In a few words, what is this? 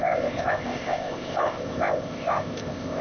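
dog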